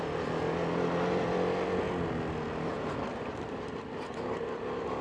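Ducati motorcycle engine running at steady revs on an off-road climb, under a constant rush of wind and tyre noise.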